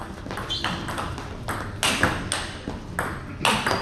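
Table tennis rally: the ball clicks sharply off bats and table in quick alternation, about every half second.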